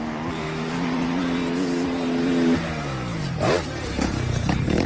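Dirt bike engine running at steady high revs, then its pitch falls about three seconds in as the revs drop; after that, quick revs that sweep up and down to the end.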